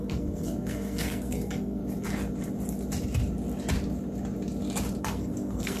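Fingers pulling stringy pulp and seeds out of a halved calabaza de maíz squash: faint wet squishing and tearing with scattered small clicks, over a steady low hum.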